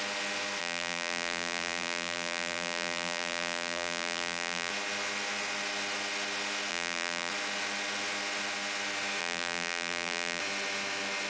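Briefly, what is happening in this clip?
Quicksilver MX ultralight's two-stroke engine and pusher propeller running steadily in flight, heard from the open pilot's seat with a constant rush of air.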